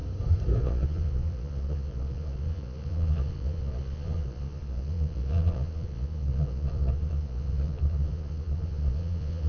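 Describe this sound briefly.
A motor boat under way: a fluctuating low rumble of wind buffeting the action-camera microphone and the engines running.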